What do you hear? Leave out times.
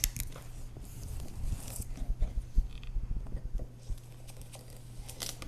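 Packaging and cardboard contents of a board game box being handled and unpacked: irregular rustles and scrapes.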